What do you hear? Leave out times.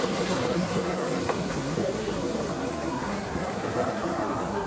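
Watercraft engine running steadily at speed, with water rushing under the hull.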